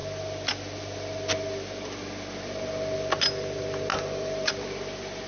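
Sharp metallic clicks and ticks from the motorhome's storage compartment door latches and hardware being handled, about six of them at irregular intervals, over a steady low hum.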